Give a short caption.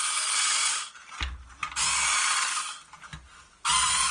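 Small electric drive motor in a 1/16-scale Bruder John Deere 9620RX rear track unit, converted to RC, whirring as it runs the rubber track on a bench test.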